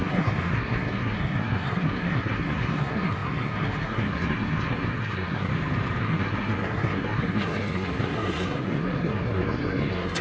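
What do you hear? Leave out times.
Steady road and engine noise inside a car's cabin while it cruises along a highway.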